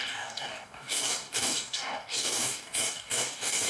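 Person slurping noodles from a spicy broth, a run of about six noisy sucking slurps from about a second in.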